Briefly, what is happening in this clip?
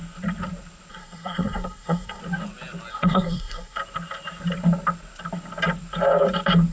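Small waves slapping against the hull of a drifting fishing boat.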